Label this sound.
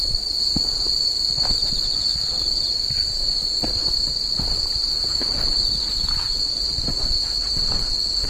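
insects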